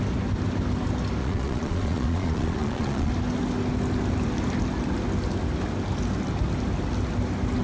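Water running down a slate-clad water-feature wall into a shallow channel, a steady trickling splash, with a steady low hum under it.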